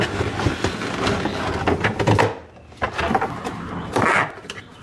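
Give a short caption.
Hard plastic cargo storage bin of a Nissan Pathfinder being lifted out of the rear floor.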